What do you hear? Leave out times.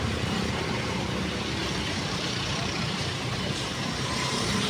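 Road traffic passing close by: engines of vans, trucks, cars and motorcycles running and swelling as they pass.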